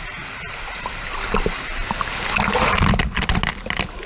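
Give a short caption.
Water heard through a submerged waterproof action camera: a dull, steady underwater wash.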